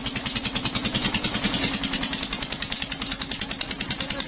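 Petter stationary diesel engine running steadily on 100% jatropha oil instead of diesel fuel, with a fast, even firing beat.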